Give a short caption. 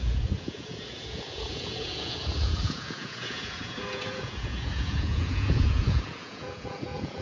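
An approaching diesel train.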